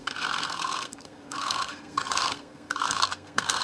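Midori eraser-shavings desktop cleaner rolled back and forth across a tabletop in about six short strokes, sweeping up balsa wood sawdust, each stroke a brief rasp.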